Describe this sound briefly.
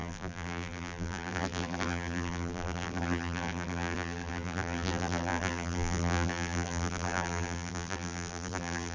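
A 2022 YT Capra mountain bike running fast down a dirt singletrack: a steady rush of tyre and trail noise with the bike rattling, swelling and easing in surges as the ride goes on.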